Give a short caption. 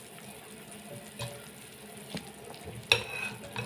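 Chunks of potato and carrot dropped into a pan of simmering pork broth, with scattered splashes and knocks.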